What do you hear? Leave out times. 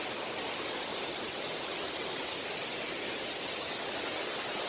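Waterfalls plunging into a pool, a steady, even rush of falling water.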